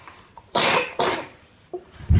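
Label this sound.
baby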